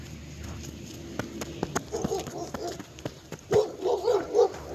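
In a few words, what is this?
dog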